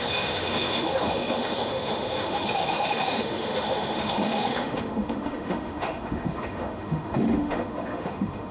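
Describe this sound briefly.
Miele Professional PW6055 washing machine taking in water for its prewash.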